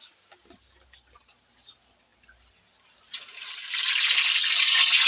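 Parrotfish pieces frying in hot oil in a wok: after a few faint clicks, a sharp click about three seconds in starts a sizzle that builds within half a second to a loud, steady, hissing fry.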